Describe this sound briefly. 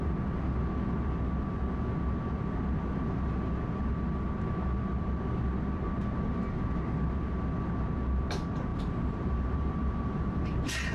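Cab-interior running noise of an NS ICM (Koploper) electric multiple unit travelling at speed: a steady rumble of wheels on rail with a thin, steady high whine.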